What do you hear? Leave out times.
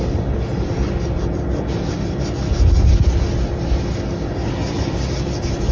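Kitchen knife drawing a long score through a mackerel's skin on a bamboo cutting board: faint scraping.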